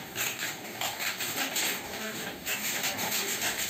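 Small blade cutting through a brown paper courier mailer bag, a faint scratchy rasp in a run of short strokes as the paper is slit along its edge.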